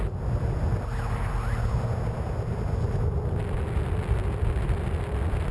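Airflow rushing and buffeting over the onboard camera of a Skywalker 1900 FPV plane in flight, heaviest as a low rumble, with a faint steady drone from its electric motor and propeller.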